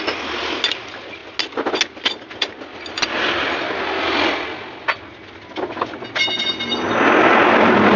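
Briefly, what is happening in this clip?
Metal lathe.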